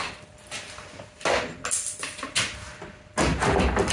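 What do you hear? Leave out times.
Makita 18V cordless drill driver spinning out the fixing screws of a multi-point lock in a UPVC door edge.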